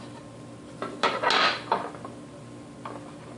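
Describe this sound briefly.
Clacks and knocks of a plastic device case and its circuit board being handled and set down on a wooden tabletop.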